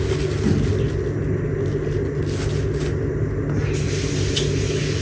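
Plastic bag of salad rustling and crinkling in soft bursts as it is handled, over a steady low hum, with one sharp click about four seconds in.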